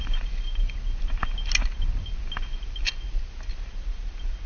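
Wind rumbling on the camera microphone and the rustle of walking through dry field weeds. A faint high tone comes and goes, and two sharp clicks fall about one and a half and two and a half seconds in.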